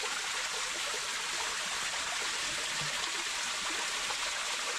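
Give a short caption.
Water of an underground cave waterfall rushing and splashing as one steady noise.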